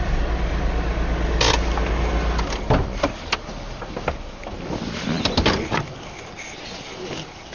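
A steady low rumble that stops about two and a half seconds in, followed by a few scattered clicks and knocks.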